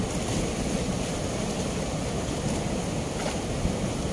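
Fast, turbulent water rushing steadily below a barrage's sluice gate, with wind buffeting the microphone.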